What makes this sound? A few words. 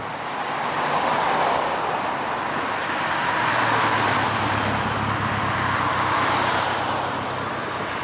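car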